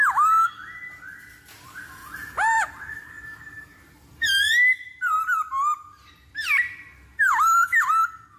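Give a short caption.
Black-throated laughingthrush singing.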